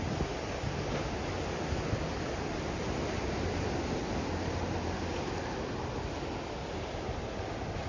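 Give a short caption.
Ocean surf breaking and washing up on the shore, a steady rushing wash of waves.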